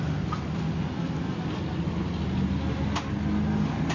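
Busy street ambience: a steady traffic rumble with faint voices, a thin high whine through most of it, and two short sharp clicks, about three seconds in and near the end.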